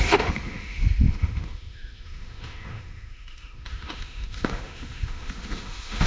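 Mountain bikes riding past on a dirt trail: a loud rush of tyre and bike noise as a rider passes close at the start, then quieter with a few knocks, and a second loud pass as the next rider comes by near the end.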